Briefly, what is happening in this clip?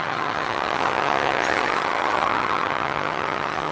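Boeing 747-8's four GEnx turbofan engines at take-off thrust as the airliner rotates and lifts off.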